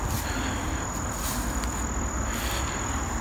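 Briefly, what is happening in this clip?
Insects trilling outdoors: one steady, high-pitched note, over a low rumble.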